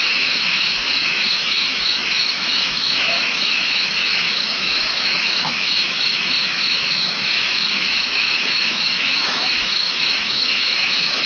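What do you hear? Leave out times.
Night insects chirping in a dense, steady chorus of fast even pulses, with a few faint clicks scattered through it.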